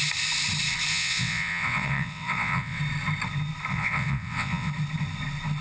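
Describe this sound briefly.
Running gear of the Škoda-built ČSD class 475.1 steam locomotive at about 100 km/h, heard right at the driving wheels: a steady low rumble with dense clatter from wheels on rail and the coupling rods.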